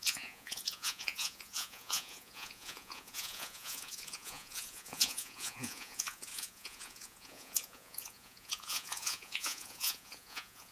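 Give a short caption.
Close-miked chewing of extra-crispy fried chicken and fries, with many small sharp crunches of the breading throughout.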